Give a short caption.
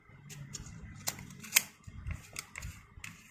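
Scattered sharp clicks and light rubbing as a Nikkor-Q Auto 135mm f/2.8 camera lens is turned over in the hand, its rings and barrel handled.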